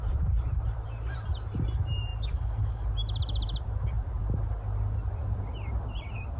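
Wild birds calling in the background: scattered short high chirps, with a buzzy note and then a quick, even trill about three seconds in. Under them runs a low, steady rumble.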